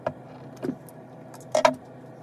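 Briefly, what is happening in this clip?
A few separate clicks and light knocks from small wires and a plastic-insulated crimp butt connector being handled and fitted onto an inline fuse holder lead.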